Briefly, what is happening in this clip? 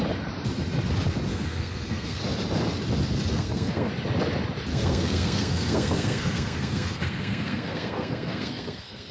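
Double-stack intermodal freight train's well cars rolling past close by: a loud, steady rumble of wheels on rail with clacking knocks and a high wheel squeal at times.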